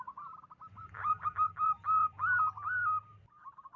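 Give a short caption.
Zebra doves (perkutut) cooing in repeated rapid, trilling phrases.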